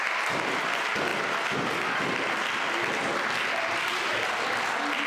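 Live wrestling crowd applauding steadily, with a few voices mixed in.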